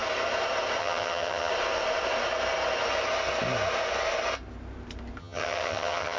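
Receiver static from the speaker of a Stryker SR-447HPC ten-meter radio with its squelch open: a steady loud hiss. It drops away sharply for about a second past the middle, then comes back.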